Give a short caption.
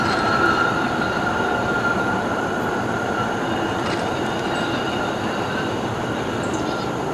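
Hi-rail GM crew-cab pickup running along the rails, its steel guide wheels squealing steadily on the track. The sound slowly fades as the truck moves away.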